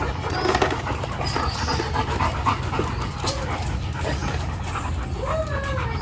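Dogs panting, with a short rising-and-falling whine about five seconds in.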